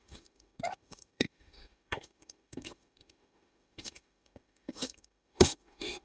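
Close-miked sound of fingers mixing rice and chole (chickpea curry) in a steel plate: a string of irregular wet squishes and clicks, the loudest about five and a half seconds in.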